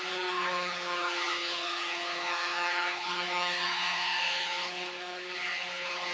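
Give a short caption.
Electric palm sander running steadily while sanding a wooden board: a constant pitched motor hum over the rasp of sandpaper on wood.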